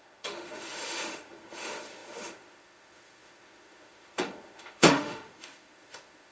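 A metal pizza pan sliding onto a metal oven rack, a scraping rasp lasting about two seconds. A few seconds later the oven door is swung shut: a knock, then a louder bang as it closes.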